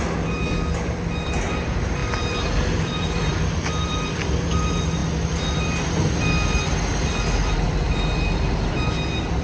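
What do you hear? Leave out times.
Reversing alarm beeping steadily at a regular pace while a heavy truck's diesel engine runs underneath, moving the trailer-mounted water well drilling rig.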